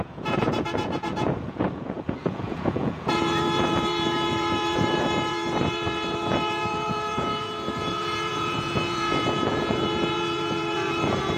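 A vehicle horn gives a short blast about half a second in, then one long, steady held blast from about three and a half seconds in until near the end. Underneath is the rumble and wind noise of a moving bus.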